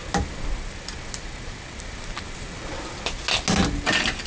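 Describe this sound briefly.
Light metal clicks and taps from parts of a small cast-iron guillotine being handled and fitted during reassembly.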